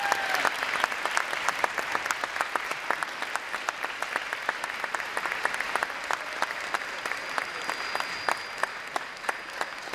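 Crowd of spectators applauding, many hands clapping at once; the applause gradually fades and dies out near the end.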